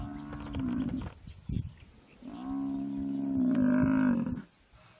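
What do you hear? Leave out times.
African buffalo bellowing in distress as it is eaten alive by spotted hyenas: two long, low moaning calls.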